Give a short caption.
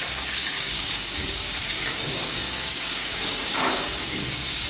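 Chopped pork for sisig sizzling steadily in a frying pan.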